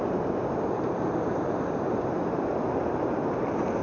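Steady rush of flowing river water, an even noise with no break or change.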